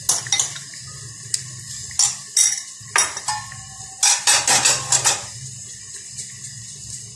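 Metal utensils clinking and tapping against a steel cooking pot, scattered sharp clinks with a quick run of them about four to five seconds in, over a steady low hum.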